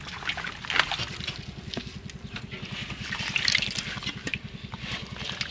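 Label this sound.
water splashing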